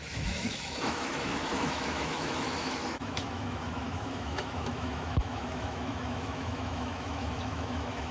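Shower running: a steady rush of water that starts about half a second in. A single sharp knock comes a little past halfway.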